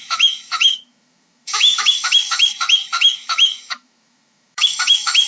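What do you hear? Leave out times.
A marmot calling.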